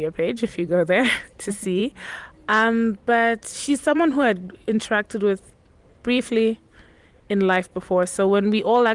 Latitude, Leopards Ln, Lusaka, Zambia - Leelee Ngwenya contributing to Wiki Women Zambia
we are in the outskirts of Lusaka, in one of these surprising villas with leafy surrounding garden… this place called “Latitude” serves a gallery, events place, hotel… here, we caught up with another woman writer who contributed to the WikiWomenZambia project, Puthumile Ngwenya aka Leelee. In our conversation, Leelee shares details about her motivation to participate in the project and what the experience has meant for her as a woman media professional in the country…
the entire interview is archived here:
Lusaka District, Lusaka Province, Zambia, 11 December, 11:15